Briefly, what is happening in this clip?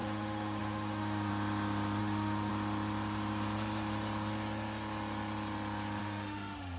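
Timberjack 230 skidder's Detroit Diesel engine running under steady high throttle.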